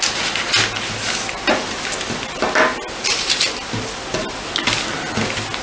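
Thin tracing paper rustling softly, with a few light taps and crinkles, as a hand smooths and shifts it over paper pattern sheets. The most noticeable rustles come about half a second in and again near two and a half seconds in.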